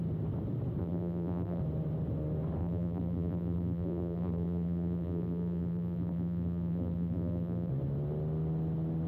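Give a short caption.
Yamaha maxi-scooter engine running while riding, its pitch rising and falling again several times as the throttle is opened and eased off, over a steady rumble.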